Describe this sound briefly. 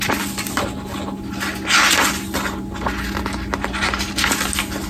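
Pages of a hardcover book being turned and fanned by hand: faint, irregular paper rustles and light ticks, with a faint steady hum underneath.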